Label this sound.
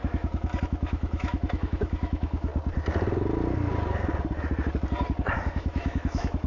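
motorcycle engine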